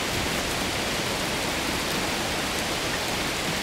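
Hot oil sizzling steadily around food deep-frying in a pan, a faint, even hiss.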